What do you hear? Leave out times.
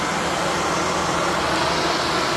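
Dyson V15 cordless stick vacuum switched on and vacuuming the floor.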